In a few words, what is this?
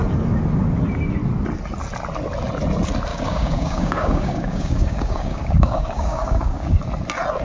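wind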